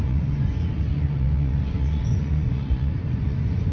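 Cabin noise inside an Airbus A350-900 taxiing: a steady low rumble from its Rolls-Royce Trent XWB engines at low thrust and the wheels rolling on the taxiway, with a faint steady hum above it.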